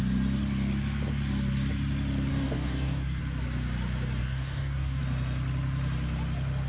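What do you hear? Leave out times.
Diesel engine of heavy earthmoving machinery running steadily.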